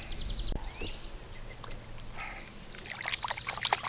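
Water splashing and trickling from about three seconds in, as a smallmouth bass held in the hand is lowered into the river and released beside a kayak, over a low steady rumble.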